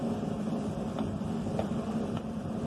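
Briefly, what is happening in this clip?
Outdoor hum and wind noise.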